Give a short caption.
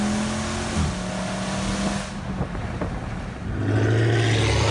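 Straight-piped Dodge Charger Scat Pack's 392 HEMI V8, with cats, resonators and mid mufflers deleted, accelerating hard.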